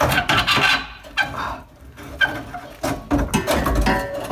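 Rusty exhaust pipe being worked by hand into its hanger hook under a Jeep: a few short squeaks and scrapes of metal and rubber, with low bumps near the end.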